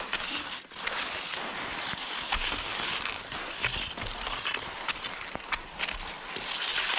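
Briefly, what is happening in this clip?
Cross-country skis sliding and scraping along a groomed snow track: a steady hiss that swells and fades with the strides, with scattered sharp clicks.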